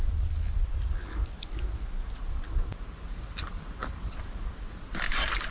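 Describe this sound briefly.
A steady high insect trill, like crickets, over a low rumbling, with scattered small clicks and knocks.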